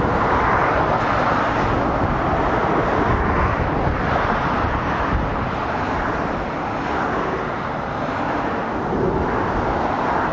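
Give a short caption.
Dual-carriageway traffic going by: heavy lorries and cars make a continuous rush of tyre and engine noise.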